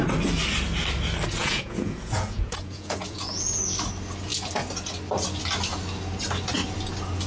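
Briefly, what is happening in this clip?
Scattered small clicks, taps and rustles of hands working the cables and wrapped pipe bundle under a wall-mounted split air-conditioner indoor unit, over a low steady hum.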